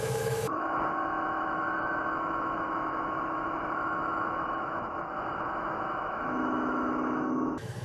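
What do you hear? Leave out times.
Metal lathe running through a boring pass on an aluminium hub, a steady machine hum.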